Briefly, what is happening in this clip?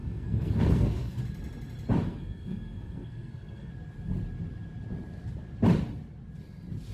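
Passenger saloon of an ET2M electric multiple unit under way: a steady low rumble of the running train with a faint steady high whine, broken by a few sharp knocks.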